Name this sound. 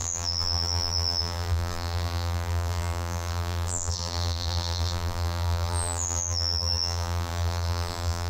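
bird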